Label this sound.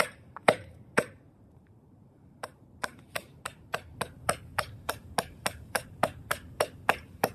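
ice chisel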